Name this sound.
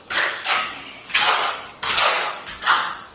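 plastering trowel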